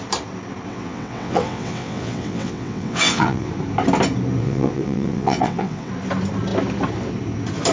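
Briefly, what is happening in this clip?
Dishes being hand-washed at a kitchen sink: scrubbing and rubbing with scattered clinks and clatters of metal utensils and a stainless bowl.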